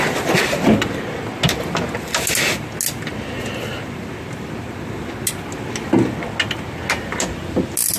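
Sparse light metallic clicks and taps as the front differential's fill plug is threaded in by hand, with a run of sharper clicks in the last few seconds.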